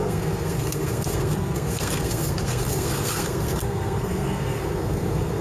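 Steady low engine and road rumble of a car driving, heard from inside the cabin, with a few short sharp clicks and rattles in the first four seconds.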